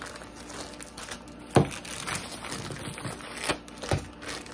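Clear plastic sleeve crinkling as a rolled diamond painting canvas is slid back into it, with a few sharper snaps, the loudest about two seconds in.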